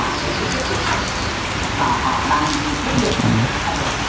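Steady rain falling on the leaves of a garden bonsai.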